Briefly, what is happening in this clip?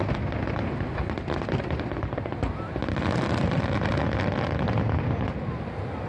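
Aerial fireworks display: a rapid barrage of shell bursts, bangs and crackling overlapping one another.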